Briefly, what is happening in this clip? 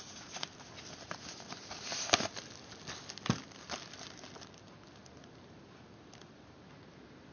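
Plastic shrink-wrap on a CD sleeve being torn open and crinkled by hand, in three bouts of crackling.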